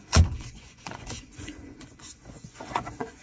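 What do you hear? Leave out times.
Handling noise from a car's centre-console trim and a charging cable being routed through it.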